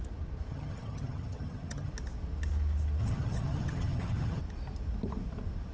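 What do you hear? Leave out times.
Small scattered clicks and taps of a hex screwdriver driving screws into a carbon-fibre drone frame and of the frame plates being handled.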